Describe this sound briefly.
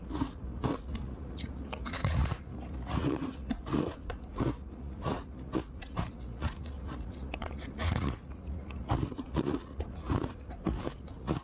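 A person biting and chewing chunks of refrozen foam ice close to the microphone, with many sharp crunches in quick succession.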